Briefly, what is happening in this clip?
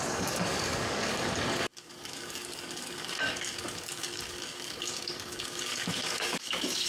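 Wooden chopsticks stirring and tapping against a small glass bowl, mixing tempura batter in a run of quick clicks.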